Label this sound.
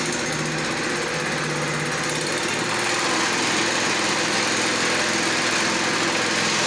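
chopper machine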